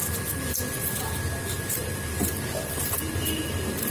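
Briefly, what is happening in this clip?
Kitchen knife peeling a raw potato by hand: soft, irregular scrapes and small clicks as the blade cuts the skin.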